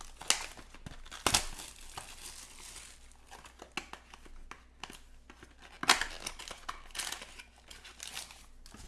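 Plastic shrink-wrap being torn and crinkled off a cardboard box of trading cards, with a few sharp snaps, the loudest about two-thirds of the way in. Near the end the card packs rustle as they are slid out of the box.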